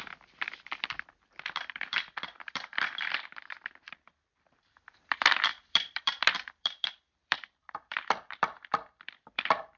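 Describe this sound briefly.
Clinks and knocks of river pebbles being handled from a pile and set into a paving bed, with a hammer tapping the stones down. They come in bursts of quick clicks, some ringing sharply, with short pauses between.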